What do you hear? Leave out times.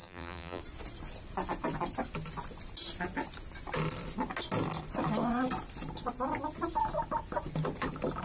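Chickens clucking as they feed.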